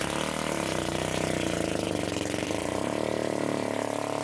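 Small 6.5 hp single-cylinder longtail (ketinting) boat engine running hard as a 4-metre racing boat speeds across the river: a steady, loud engine note that shifts slightly in pitch about three seconds in.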